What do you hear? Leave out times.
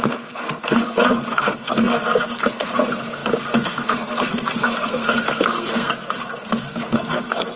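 Water splashing and lapping against a kayak's bow as it is paddled through choppy water, with frequent irregular louder splashes.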